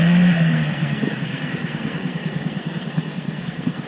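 Chevrolet Niva's engine, heard faintly, swelling briefly in the first second as it is revved, then running steadily at low revs while the SUV crawls through a deep puddle.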